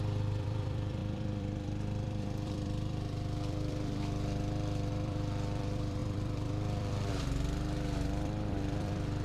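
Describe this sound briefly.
Small gasoline engine of a walk-behind push lawn mower running steadily while cutting tall grass and weeds.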